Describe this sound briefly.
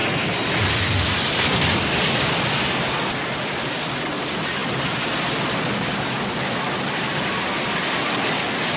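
Film sound of a wooden railway bridge being blown up with a train on it.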